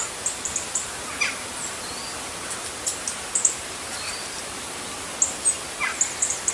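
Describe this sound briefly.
Outdoor ambience of small birds chirping: many short high-pitched notes and quick slurred chirps scattered throughout, over a steady background hiss.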